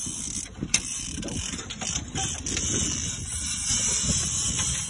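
Fishing reel being cranked, its gears and ratchet clicking irregularly while a hooked fish is reeled in, over a steady low rumble.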